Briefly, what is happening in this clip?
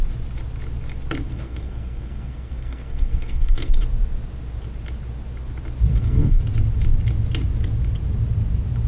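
Small screwdriver driving the four screws that hold a BNC connector onto a metal QCM cell body.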